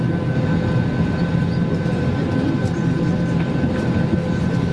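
Steady cabin drone inside a stationary Airbus A320: a constant rush of air with a low hum and a few thin, steady whining tones above it.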